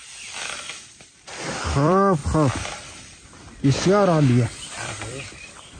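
Swishes of threshed wheat grain being scooped with a shovel and swept with a broom on a plastic tarp. Two loud drawn-out calls, each rising then falling in pitch, about one and a half and three and a half seconds in.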